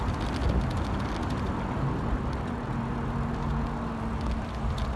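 Wind buffeting the microphone of a bicycle-mounted camera during a road ride, with a steady low rumble. A faint low hum comes in about one and a half seconds in and fades near the end.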